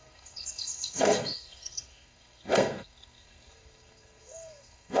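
Three crisp golf-club strikes on a ball, the second about a second and a half after the first and the third about two and a half seconds later. Birds chirp in quick high notes through the first strike.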